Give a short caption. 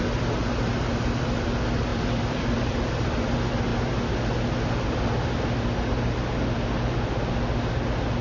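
Ferry's engines droning steadily, heard on the open deck with wind noise over the microphone.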